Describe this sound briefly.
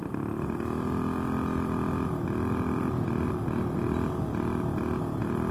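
Tillotson 212cc single-cylinder four-stroke engine of a TrailMaster Hurricane 200X minibike with a Super Pipe exhaust, held at wide-open throttle.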